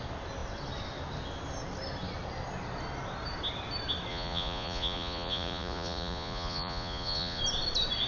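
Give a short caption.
Forest songbirds singing.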